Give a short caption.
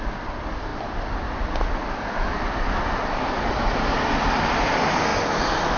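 A car driving past on a city street.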